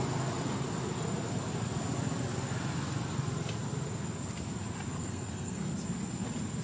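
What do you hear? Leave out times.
Outdoor background with a steady, high-pitched insect drone, as of crickets, and a few faint ticks.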